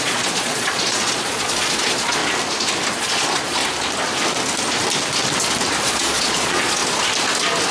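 Dime-sized hail mixed with rain pelting Renogy RNG-100D mono solar panels and the yard: a dense, steady clatter of many small impacts.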